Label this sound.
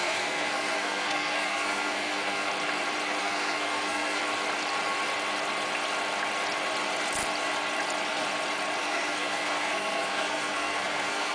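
washing machine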